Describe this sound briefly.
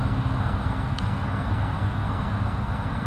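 Steady low outdoor background rumble with a few short sharp knocks.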